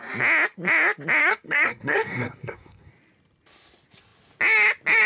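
Mallard duck call blown by a hunter: a quick string of loud quacks, a pause of about two seconds, then a second string starting near the end.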